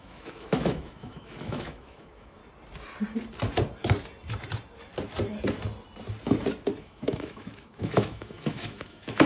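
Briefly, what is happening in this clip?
Irregular soft thumps, knocks and rustles on a wooden floor and stairs: footsteps and handling noise from a handheld phone following a cat.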